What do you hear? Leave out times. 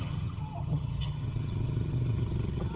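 Enduro dirt bike engine revving hard on a steep bank climb.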